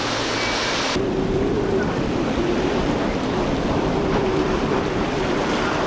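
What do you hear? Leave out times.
Outboard-powered center-console boats running fast: rushing water and spray from the hull over the drone of the outboards.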